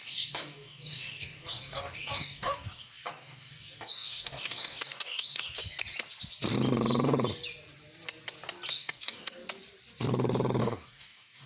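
Lovebirds chirping and twittering in quick, high-pitched notes. Two loud buzzing sounds, each about a second long, cut across them, one about halfway through and one near the end.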